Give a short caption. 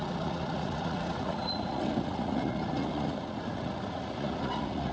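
Ditch Witch XT1600 compact crawler loader running and driving on its rubber tracks, with rattling from the tracks and attachments and a few brief squeaks.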